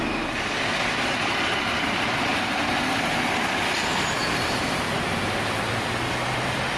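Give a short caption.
Road noise from a convoy of heavy lorries: diesel engines and tyre hiss on a dual carriageway.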